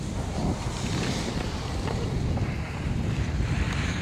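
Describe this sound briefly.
Wind buffeting the microphone on a moving chairlift.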